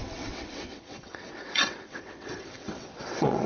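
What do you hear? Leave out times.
Stone-wool insulation being stuffed and pressed down into the gap around a metal loft ladder frame.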